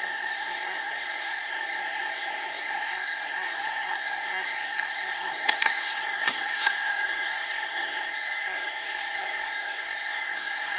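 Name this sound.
air compressor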